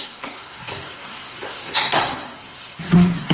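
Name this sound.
stirring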